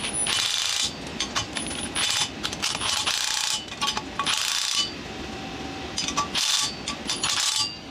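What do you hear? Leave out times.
Milwaukee cordless ratchet running in repeated short bursts, backing off the nuts that hold a brake rotor, mixed with sharp metallic clinks.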